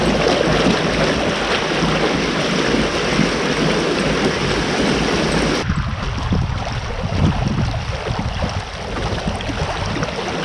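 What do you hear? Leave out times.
Wind buffeting the microphone over water lapping against the hull of a fishing kayak on a lake, with low rumbling gusts.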